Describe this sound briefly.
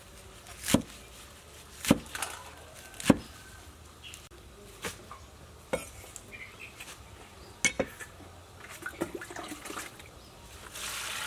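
Cleaver chopping bok choy on a wooden chopping board.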